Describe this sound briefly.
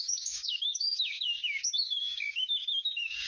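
A steady outdoor hiss and rumble with a bright high band.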